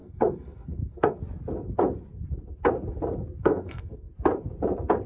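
Wooden boards knocking and clattering against a wooden table frame as they are handled and laid into place, a sharp knock about every half second to second.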